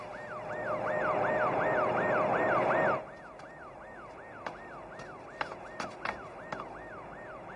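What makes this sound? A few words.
siren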